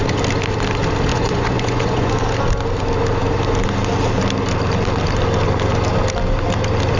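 Motorcycle engine running steadily at low speed while the bike rolls over a gravel road, with rough road noise and a scatter of sharp ticks striking the bike.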